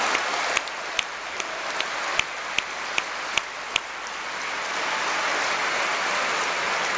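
Audience applauding steadily. For the first four seconds, single sharp claps stand out at an even beat of about two and a half a second.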